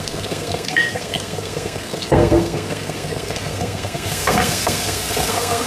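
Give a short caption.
King prawns, onion and spices sizzling in hot oil in a frying pan while a wooden spatula stirs and scrapes them, with many light knocks of the spatula against the pan.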